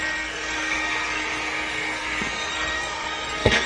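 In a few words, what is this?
air pump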